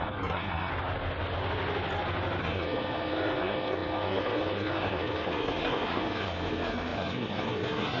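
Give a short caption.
Martin Mars flying boat's four Wright R-3350 radial piston engines and propellers droning loudly as it flies low overhead.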